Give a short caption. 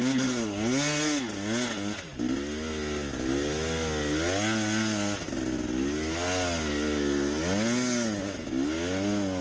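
Dirt bike engine revving up and down over and over as the rider works the throttle.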